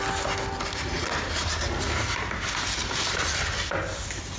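A sheet of lined notebook paper being folded and creased by hand against a wooden tabletop: faint rustling with a few sharp crinkles, the loudest about a second in and again near four seconds.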